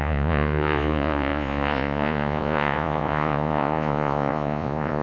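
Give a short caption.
A Goodyear FG-1 Corsair's Pratt & Whitney R-2800 radial engine and propeller run loud and steady as the fighter flies by overhead, the engine note sliding down in pitch as it passes.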